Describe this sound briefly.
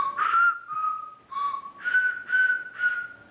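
A simple tune played note by note on a set of small tuned whistles, each person blowing their own single pitch in turn: about a dozen short, breathy whistle notes stepping up and down.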